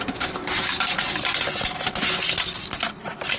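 Steel tape measure being handled in a floor storage compartment: a rapid, irregular string of light metallic clicks and clinks as the blade rattles against the compartment, with a sharper knock about one and a half seconds in.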